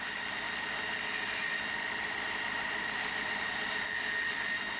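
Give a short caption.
Belt grinder running with a coil-spring steel punch blank pressed against the abrasive belt, grinding it to length. A steady high whine from the belt and motor over the hiss of the grinding.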